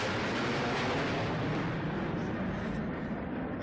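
Heavy military jet aircraft flying low overhead in a parade formation: a loud, steady jet roar whose high hiss fades from about halfway through as the aircraft move away.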